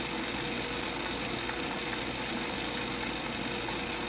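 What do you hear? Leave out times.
Small metal lathe running steadily with a high whine while parting off a brass part.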